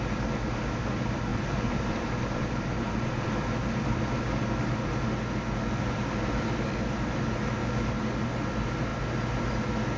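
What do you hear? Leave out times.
Steady machine hum, like a motor or engine running without change, with a constant high tone on top of a low drone.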